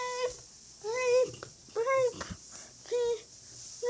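Four short pitched calls from an animal, likely a pet, about one a second, each fairly steady in pitch.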